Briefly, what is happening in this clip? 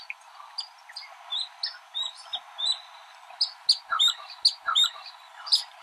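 Small birds chirping.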